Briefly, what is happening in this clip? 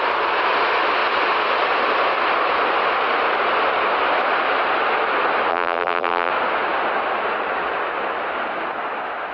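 Airbus A380's four Rolls-Royce Trent 900 jet engines and airframe making a loud, steady rush as the airliner rolls out down the runway after touchdown.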